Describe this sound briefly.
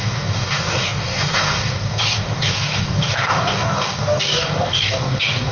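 A spoon clinking against a glass as a drink is stirred, among irregular clinks and clatter of glasses and dishes, over a steady low hum.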